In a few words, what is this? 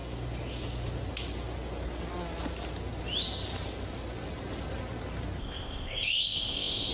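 insects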